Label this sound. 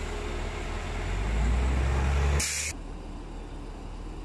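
bus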